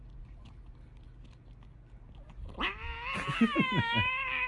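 Domestic cat giving one long, loud, wavering yowl that starts about two and a half seconds in and lasts about two seconds: an angry protest at its treat stick being taken away.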